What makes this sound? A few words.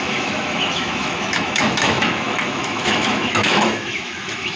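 street noise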